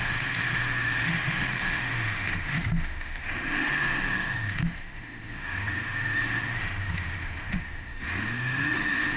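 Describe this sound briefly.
Snowmobile engine revving up and down repeatedly as it ploughs through deep powder, with several sharp thumps along the way.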